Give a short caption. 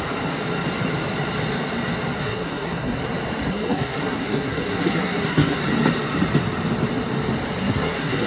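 Amtrak Amfleet passenger coaches rolling along the platform.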